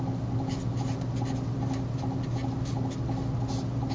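A felt-tip marker writing on a white board: a run of short, light scratching strokes as a word is written out, over a steady low hum.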